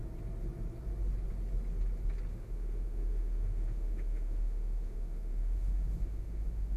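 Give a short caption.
The 2.0-litre turbocharged four-cylinder engine of a 2016 VW Golf VII GTI Performance pulling along the road over a heavy low rumble.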